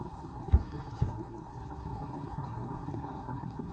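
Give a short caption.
Kitchen sink pull-down sprayer running: water spraying through dreadlocks and splashing into a stainless steel sink as the hair is rinsed, with a few sharp knocks.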